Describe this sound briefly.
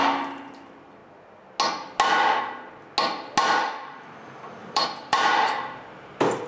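Hammer striking a brass drift held against the Phillips retaining screws of a front brake rotor, about ten firm blows, many in quick pairs, each leaving the steel rotor ringing. The blows are meant to break loose screws that can be extremely tight.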